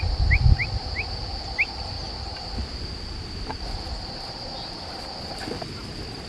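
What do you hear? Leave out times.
Countryside ambience led by a steady high-pitched insect drone, with a few short bird chirps and a lower steady call that comes and goes.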